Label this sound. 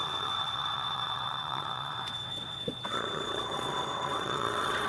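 drone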